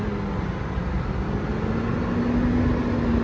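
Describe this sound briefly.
Claas Axion 930 tractor's six-cylinder diesel engine pulling a plough under load through heavy soil. It grows louder as the tractor draws close and passes.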